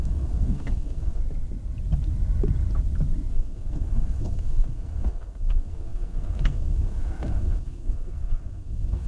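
Lake water lapping against a small fishing boat's hull as a strong, uneven low rumble, with scattered sharp knocks and clicks throughout.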